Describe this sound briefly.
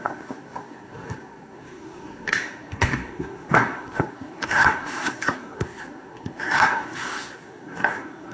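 A kitchen knife slicing raw potatoes into wedges on a plastic cutting board, the blade knocking on the board at irregular intervals.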